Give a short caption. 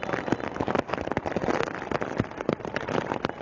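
Rain falling, with a dense crackle of drops striking a surface close to the microphone, steady throughout.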